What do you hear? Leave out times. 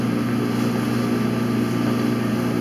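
Steady low room hum.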